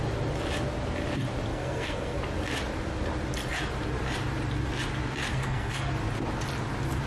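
A person chewing watermelon: a run of short, crisp wet clicks from the mouth, with a dull thump about a second in and a fresh bite near the end, over a steady low hum.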